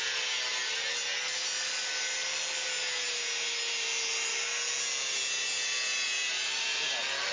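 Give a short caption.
Angle grinder cutting a steel bar: a steady motor whine over the hiss of the cut.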